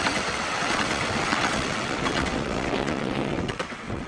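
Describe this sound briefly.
Bure Valley Railway No. 7 Spitfire, a 15-inch gauge steam locomotive, passing close with its train of coaches, the wheels clicking over the rail joints.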